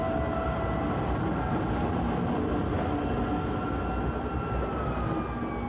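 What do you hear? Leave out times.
Commuter train running past a station platform with a steady rumble.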